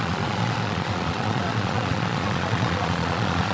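Fortschritt ZT 303-A tractor's four-cylinder diesel engine running steadily as the tractor drives slowly past. A faint voice comes in briefly near the end.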